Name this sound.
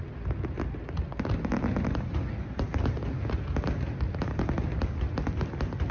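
fireworks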